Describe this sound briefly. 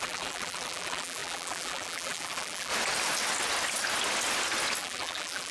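Heavy rain falling: a steady hiss with many separate drops pattering.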